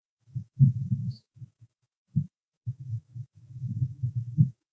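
Irregular low, muffled bumps and rumbling starting about half a second in: handling noise from the recording phone or its microphone being picked up and moved.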